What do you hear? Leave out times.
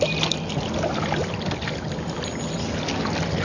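Kayak paddling through still, flooded swamp water: paddle blades dipping, dripping and sloshing at a steady pace.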